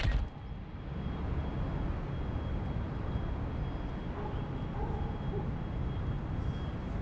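FPV drone's motor whine cuts off as it comes down, with a brief clatter at the start. Then a steady low rumble of city traffic follows.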